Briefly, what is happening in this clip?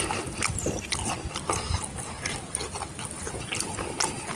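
Close-up eating sounds: irregular wet clicks and smacks of chewing, with fingers mixing rice and pork curry on a steel plate.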